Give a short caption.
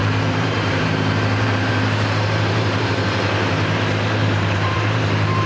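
Antique Oliver tractor's engine running hard and steady under load as it pulls the sled down the track.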